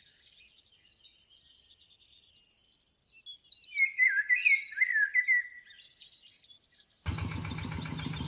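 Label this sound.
rooster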